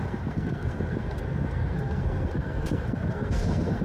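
Car driving in city traffic, heard from inside the cabin: a steady low road and engine rumble, with a couple of faint clicks near the end.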